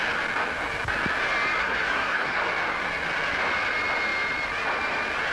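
Passenger train running, a steady rushing noise with high, wavering squeals over it and a short knock about a second in.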